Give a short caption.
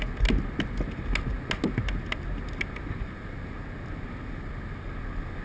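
Steady low hiss of water around a kayak.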